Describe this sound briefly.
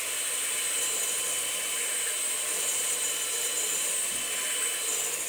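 Electric hand mixer beating cake batter in a bowl: a steady motor whine with the beaters churning.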